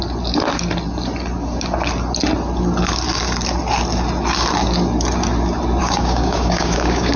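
A person biting and chewing fried chicken, with scattered small crunches and clicks. The crunching grows denser near the end.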